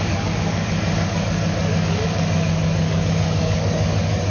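Square-body Chevrolet pickup's engine idling steadily as the truck rolls slowly past, starting abruptly at a cut.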